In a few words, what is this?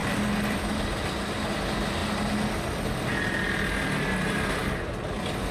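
drill press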